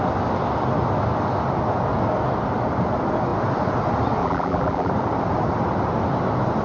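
Distant steady roar of a Boeing 787-9's jet engines as the airliner comes in to land, heard as an even rushing noise with no clear whine. A brief thump near the end.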